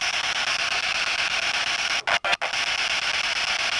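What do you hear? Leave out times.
Steady, loud static hiss, the kind of noise played in a spirit-communication listening session.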